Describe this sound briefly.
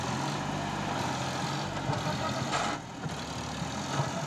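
Sonalika tractor's diesel engine running steadily while the tractor sits bogged down in deep paddy-field mud.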